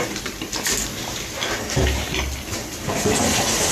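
Handling of a plastic soda bottle as its cap is twisted: light clicks and rustling, with a dull knock about two seconds in.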